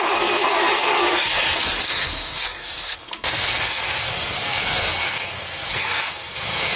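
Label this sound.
car engine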